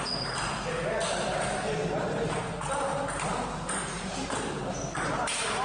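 Table tennis being played: a plastic ball clicking off paddles and bouncing on the table in an irregular rally rhythm, in a large hall.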